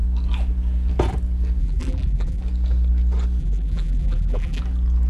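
Close-miked biting into and chewing a crispy breaded chicken nugget: irregular crunches, the sharpest about a second in, then softer chewing crunches.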